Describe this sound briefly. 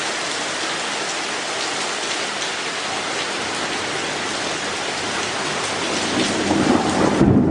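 Heavy rain pouring down in a steady, loud hiss.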